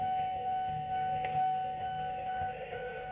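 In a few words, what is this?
crossing bell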